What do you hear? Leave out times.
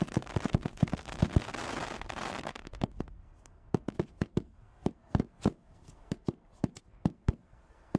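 Fireworks going off.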